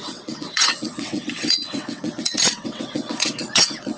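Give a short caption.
Pieces of rusty scrap steel clinking and clanking as they are picked up and shifted in a scrap pile: irregular sharp metal knocks and scrapes.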